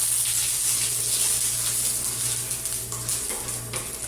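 Lard sizzling on a hot flat griddle plate as a spatula spreads it around, with a steady hiss and light scraping.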